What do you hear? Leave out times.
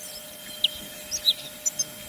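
Small songbirds chirping and singing.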